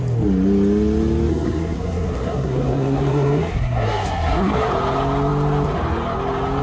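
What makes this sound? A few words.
car engine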